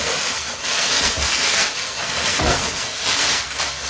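Packing material being handled and rustled, with one louder knock about two and a half seconds in.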